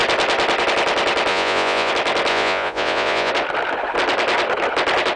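Sustained rapid machine-gun fire in long bursts, with a brief break near the start and another about four seconds in.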